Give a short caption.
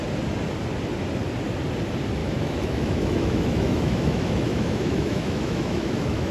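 Ocean surf on the beach.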